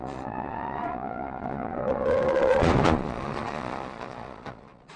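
Onboard a race truck: the engine pitch rises, then a loud rush of noise about two seconds in as the truck runs off into the gravel trap in a cloud of dust. The noise dies away to scattered clicks near the end.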